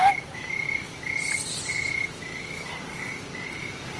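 Cricket chirping steadily: a short high chirp repeated about two to three times a second.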